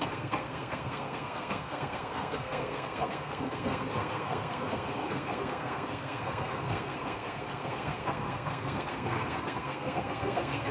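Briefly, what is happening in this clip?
A narrow-gauge train running along the line, heard from inside the leading passenger coach right behind the steam locomotive Corris Railway No 10. The wheels click over the rail joints amid the steady running noise of the coach.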